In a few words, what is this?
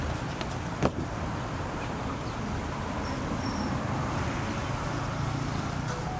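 background noise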